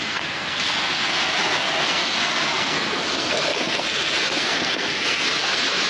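Surf washing onto the beach with wind on the microphone, swelling twice, and a few light clicks of plastic bait tubs being handled.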